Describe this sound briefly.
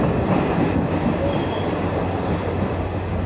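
Passenger train coach running along the rails, a steady rumble of wheels and carriage heard from the open window.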